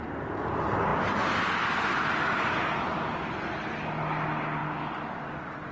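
Firefighting air tanker passing low overhead, its engine noise swelling to a peak about one and a half seconds in and then slowly fading as it flies away.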